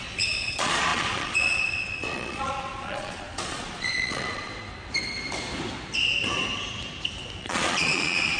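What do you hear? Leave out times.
Badminton rally.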